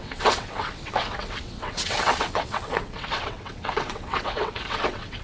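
Small wet clicks and lip smacks from a taster working a sip of whisky around his mouth, with a short breath about one and a half seconds in.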